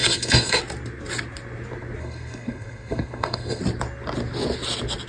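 Craft cutting blade (the red blade of a circle-cutting system) run around a jumbo circle template through green paper: a few sharp clicks as it starts, then faint scratchy cutting near the end. A gem stuck under the paper stops the blade cutting all the way through.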